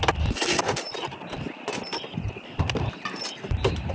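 Irregular light clicks and taps of hand work at a camper door's screwless window frame: a butter knife is worked into the frame's locking slots and plastic magnet tiles are set in as spacers around the edge.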